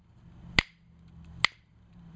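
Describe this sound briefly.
Copper-tipped pressure flaker pressing flakes off the edge of an Alibates flint preform: eight sharp clicks, each a flake popping free.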